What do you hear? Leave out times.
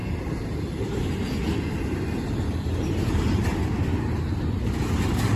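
CSX intermodal freight train of trailers and containers passing close by at speed: a steady, loud rumble of wheels on rail, with repeated clicks as the wheels cross rail joints.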